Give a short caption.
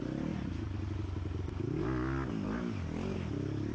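Dirt bike engine revving hard and unevenly off-road, its pitch rising and falling again and again as the throttle is opened and closed.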